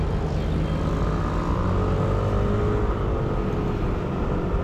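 Steady wind rumble on a GoPro's microphone while riding a Yamaha NMAX scooter as it speeds up through traffic. A faint engine whine rises and then falls in the middle.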